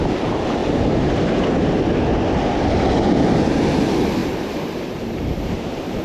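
Ocean surf breaking and washing up the beach, with wind buffeting the microphone; the wash swells louder about three seconds in.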